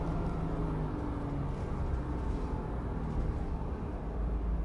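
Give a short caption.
Cummins ISLe 8.9-litre six-cylinder diesel and ZF six-speed automatic gearbox of a double-decker bus heard inside the cabin.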